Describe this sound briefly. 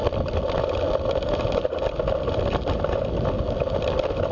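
Steady wind rushing over a bike-mounted camera while riding, with constant rattling and small knocks from the rough track surface.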